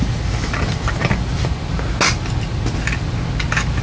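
Small clicks and taps of hard plastic as magnifier lenses are handled in their clear plastic case, with one sharp snap about halfway through that is the loudest sound.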